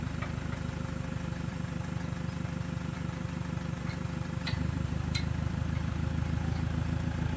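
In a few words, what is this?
diesel engine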